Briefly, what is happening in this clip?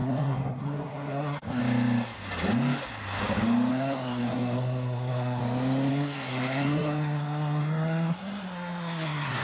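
Rally car engines, Volvo 240s and a Toyota Starlet, run hard on a gravel stage as the cars pass one after another. The revs drop and climb again at gear changes and throttle lifts.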